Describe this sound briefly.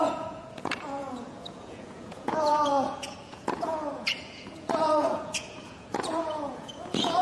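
A tennis rally on a hard court.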